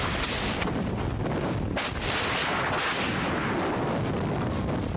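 Freefall wind rushing over a skydiver's helmet-camera microphone: a loud, steady roar that thins out near the end.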